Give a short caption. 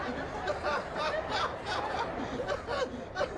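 People laughing in quick, repeated bursts.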